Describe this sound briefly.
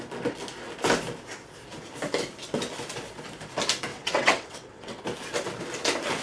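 A small cardboard carton being opened by hand: its top tuck flap is worked loose and lifted.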